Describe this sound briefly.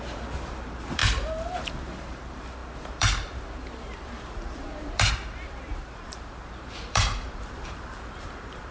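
Sledgehammer striking a steel splitting wedge set in a log, driving it in to split the wood.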